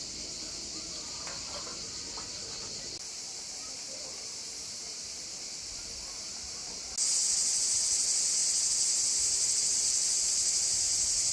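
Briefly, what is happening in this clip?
Steady, high-pitched insect chorus of summer crickets.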